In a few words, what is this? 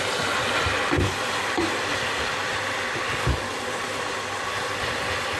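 frying food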